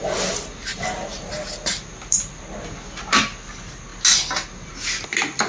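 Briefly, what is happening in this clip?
Scattered clicks and knocks of hands working on the opened back of a flat-screen TV: cables and connectors being handled and plugged into the circuit boards, with a few sharper knocks against the metal back panel. A faint steady high-pitched tone sits underneath.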